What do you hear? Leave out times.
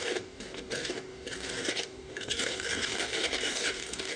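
Aluminium foil crinkling and rustling in irregular bursts as it is pressed and tucked down around a cake pan.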